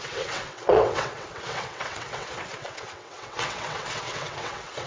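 Rustling of a drawstring tripod carry bag being handled and opened, with one sharp knock about a second in.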